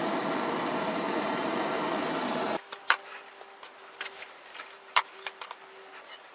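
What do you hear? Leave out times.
Gas blowtorch flame hissing steadily as it heats a copper plate.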